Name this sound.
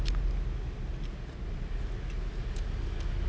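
spoon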